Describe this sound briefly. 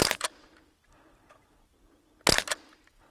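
Umarex Ruger 10/22 .177 CO2 air rifle firing pellets in semi-auto.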